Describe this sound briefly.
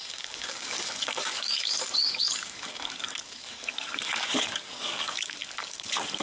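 Water poured in a thin stream over a whole sturgeon on a metal tray while hands rub and wash it: trickling and splashing, with many irregular wet slaps and knocks against the fish and tray.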